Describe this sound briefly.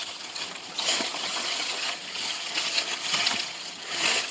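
Footsteps crunching through dry fallen leaves and twigs on the forest floor, at a walking pace.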